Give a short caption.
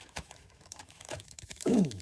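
Foil wrapper of a 2022 Topps Series 1 baseball hobby pack crinkling and tearing as it is ripped open by hand: a dense run of crackles.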